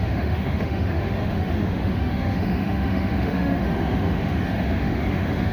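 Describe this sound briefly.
Freight train cars (boxcars, covered hoppers and autoracks) rolling past, a steady loud rumble and clatter of steel wheels on rails.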